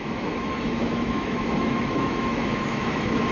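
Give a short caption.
Electric-hauled passenger train arriving alongside a station platform. A steady hum comes as the locomotive passes.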